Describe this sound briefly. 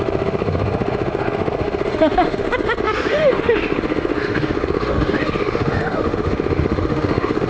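A fishing boat's engine running steadily at a constant pace.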